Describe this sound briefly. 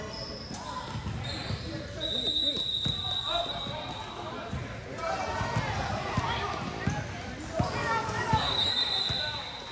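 Basketball game play in a gym: a basketball bouncing repeatedly on the court, with players' and spectators' voices echoing in the hall. Several brief high-pitched tones sound through it.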